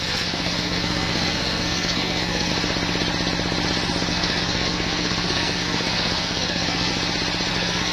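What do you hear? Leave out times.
Mobile circular-saw sawmill driven by a single-cylinder stationary diesel engine, running steadily while its blade rips a wadang log lengthways: a constant engine drone under the hiss and whine of the blade in the wood.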